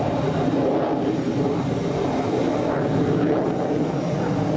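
Jet noise from an Atlas Cheetah, a modernized Mirage III delta-wing fighter, flying past overhead: a steady rushing sound with no sharp breaks.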